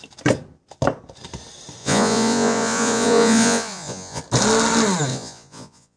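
A few plastic knocks and rattles, then a handheld electric blender grinding snack crackers: it runs at a steady whine for about two seconds, then again for about a second, its pitch falling each time it is released.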